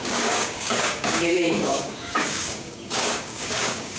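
Indistinct voices in short snatches, with rustling and light knocks.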